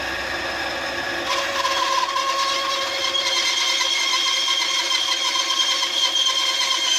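Scroll saw running and cutting a block of padauk, its blade moving up and down; a steady whine sets in about one and a half seconds in as the cut gets going.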